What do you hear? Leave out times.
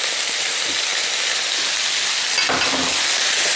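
Cabbage, clams and squid sizzling as they are stir-fried over high heat in a frying pan and stirred with a wooden spatula.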